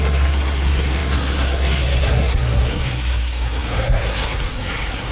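Electric RC touring cars racing, their motors whining and gliding up and down in pitch as they accelerate and brake around the track. Under them runs a steady low hum that fades out about three seconds in, and there is a single knock near the end.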